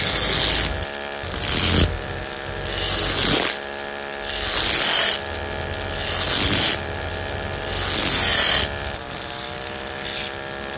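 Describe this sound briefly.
Small toy DC motor running steadily with a high whine, driving a belt-driven sanding disc.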